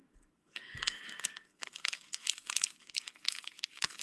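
Foil wrapper of a Magic: The Gathering booster pack being torn open by hand: a short rip about a second in, then a run of quick, sharp crinkles of the foil.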